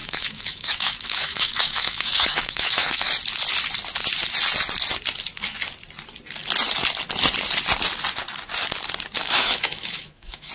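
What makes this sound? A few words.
plastic wrapper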